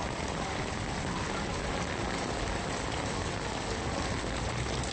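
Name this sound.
rain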